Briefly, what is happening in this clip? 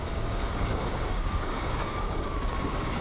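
Sur-Ron electric dirt bike being ridden: steady wind buffeting and tyre rumble.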